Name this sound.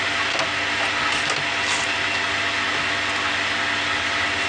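machine hum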